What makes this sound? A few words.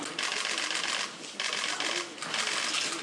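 camera shutter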